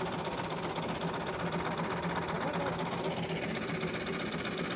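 Tractor's diesel engine running with a rapid, steady clatter.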